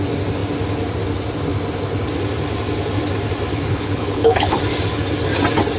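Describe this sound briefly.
Chicken masala and chopped tomato sizzling as they are fried in a pressure cooker pot and stirred with a spatula, over a steady low hum.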